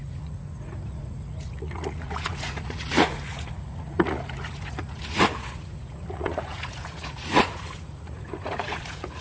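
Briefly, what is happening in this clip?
Plastic bucket bailing muddy water out of a shallow pond.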